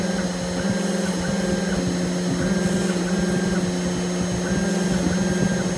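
500-watt spindle of a homemade Arduino CNC mill running steadily while its engraving bit mills traces into a copper-clad PCB board: a steady hum, with a fainter higher whine that starts and stops every half second or so as the axes move.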